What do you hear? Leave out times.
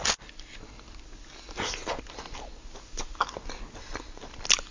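Close-up biting and chewing of flaky baked pastries, with many crisp crunches and crackles of the pastry crust between softer chewing.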